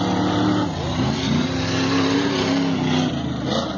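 Off-road race trucks' engines revving hard as they race past on a dirt course. The pitch climbs a little under one and a half seconds in, holds, then drops near the end.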